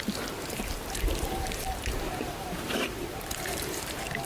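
Wet squelching and light smacks of hands rubbing thick masala paste over a raw whole chicken. The loudest smack is about three seconds in, and faint short calls repeat in the background.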